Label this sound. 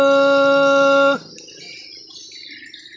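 singing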